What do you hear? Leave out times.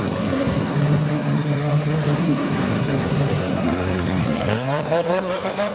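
Engines of several demolition derby cars running together, revving up and down with pitch rising and falling over and over.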